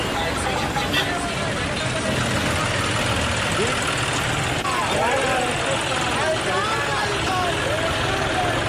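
Vehicle engine running at idle, a steady low hum, with several people's voices talking over it. The sound drops off abruptly just before the end.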